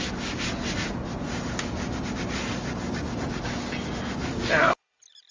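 Hand sanding on the edge of a laminate-covered wooden panel: quick, steady back-and-forth rubbing strokes that cut off abruptly about four and a half seconds in.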